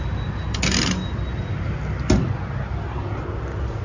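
Steady low rumble of vehicle engines around a truck stop fuel island, with a short hiss about a second in and a couple of sharp clunks, one at the start and one about two and a half seconds in.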